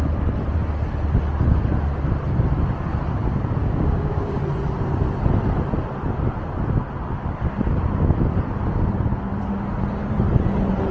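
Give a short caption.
Steady road traffic passing on a multi-lane avenue.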